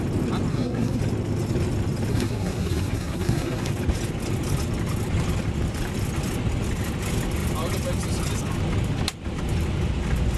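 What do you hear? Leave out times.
Flight-deck noise of a McDonnell Douglas MD-11F freighter on its landing roll.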